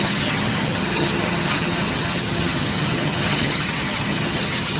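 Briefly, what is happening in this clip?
Steam-hauled train running along the track: a steady rumble of wheels on rail.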